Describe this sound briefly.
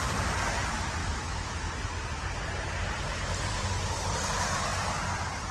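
A road vehicle passing.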